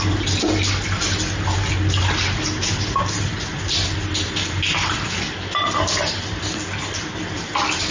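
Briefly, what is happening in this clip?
Water poured from a steel measuring cup into a steel pot of pearl millet flour, splashing, with several short clinks of the cup against the pot.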